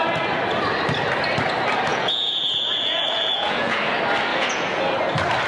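Crowd chatter and game noise in a gymnasium during a basketball game. Midway through, a referee's whistle sounds in one steady, high blast of just over a second, and the crowd noise dips under it.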